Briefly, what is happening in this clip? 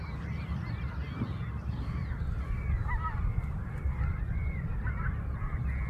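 A large flock of wild geese calling together.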